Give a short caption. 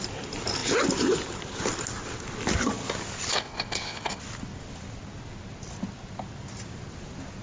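Hand-handling noises from offerings being unpacked and set out on a floor: rustling, with scattered light knocks and clicks at irregular intervals.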